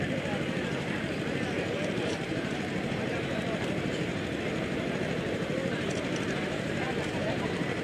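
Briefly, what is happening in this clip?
Crowd of spectators talking in a steady, indistinct murmur with a low rumble underneath.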